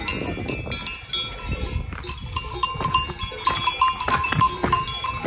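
Several cowbells clanking irregularly on grazing cows, their metallic ringing strikes overlapping. Near the end a cow starts a long low moo.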